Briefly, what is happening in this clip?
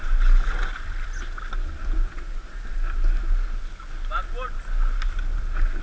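Wind rumbling on an action camera's microphone over river water splashing and lapping against an inflatable raft, with occasional knocks and splashes from paddles.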